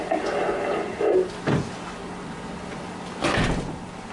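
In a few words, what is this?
thump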